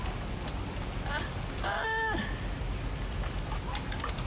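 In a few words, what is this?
vocal call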